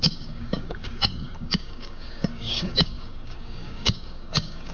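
Hammer striking metal while artificial turf edges are worked in: a run of sharp, uneven clinks, about six blows in five seconds, the loudest three in the second half.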